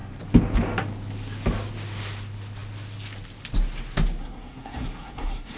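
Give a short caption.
Scattered knocks and thumps of cardboard boxes and belongings being handled and set down in a small room.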